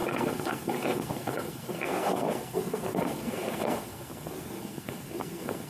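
Handling noise from small plastic toy figurines being moved about by hand: irregular rustling and light clicks, with one sharper click about three and a half seconds in, then quieter.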